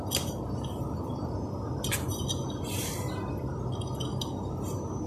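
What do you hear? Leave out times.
Scattered light clinks and taps, like glass or crockery, over a steady low hum.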